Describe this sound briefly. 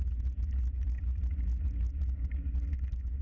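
Loud, steady low rumble of wind buffeting the microphone of a camera travelling quickly along a paved path, mixed with the noise of wheels rolling over the surface.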